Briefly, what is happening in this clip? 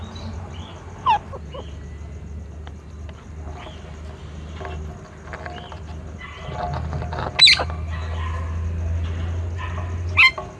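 Parrots feeding at a seed pile.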